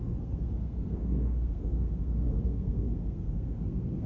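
High-pressure water jets of an automatic touchless car wash spraying a car's body: a steady, low rush of noise.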